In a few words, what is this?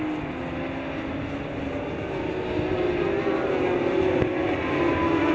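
motorcycle engine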